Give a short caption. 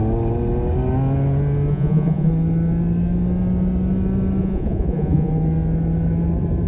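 ATV engine accelerating on the trail.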